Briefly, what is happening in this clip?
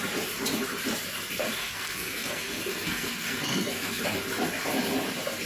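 A steady hiss with a few faint clinks of dishes and brief low voices of people eating a shared meal.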